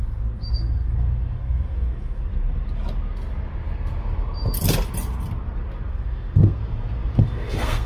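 Handling noise on a rubber bench mat: a tissue wiping a phone's glass back cover, a brief rustle a little past halfway, then two soft thumps as the phone is turned over and set down, over a steady low hum.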